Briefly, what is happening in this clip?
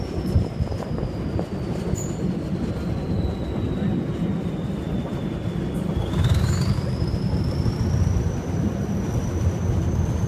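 English Electric Class 20 diesel locomotive working the train: its engine runs loud with a high turbocharger whistle. The whistle and engine note sink slowly as power is eased.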